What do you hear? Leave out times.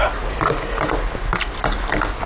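Close-miked eating: a metal fork clicking and scraping against a plastic food container as the last of the ramen is gathered up, with chewing and mouth noises. Many short sharp clicks run throughout.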